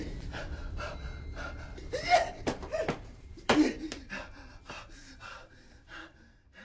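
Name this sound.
man gasping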